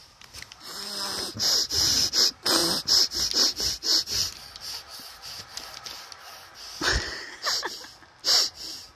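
A baby snorting and sniffing hard through her nose to clear it: a quick run of short sniffs, then a few louder, spaced-out snorts, the loudest near the end.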